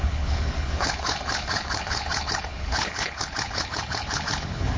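Airsoft rifle firing two quick strings of shots, about five shots a second, with a short pause between the strings.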